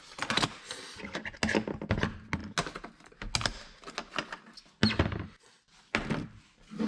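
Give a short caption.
Small metal and plastic parts from a stripped-down car radio being handled on a workbench: a run of knocks, taps and clatter, with a few louder thunks.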